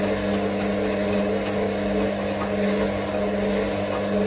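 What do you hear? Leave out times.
Hotpoint WM63P front-loading washing machine spinning a load of towels: a steady motor hum and whine, with a higher tone that wavers slightly in pitch.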